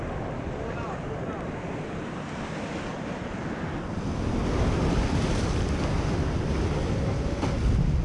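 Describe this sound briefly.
Ocean surf washing over coastal rocks, with wind buffeting the microphone.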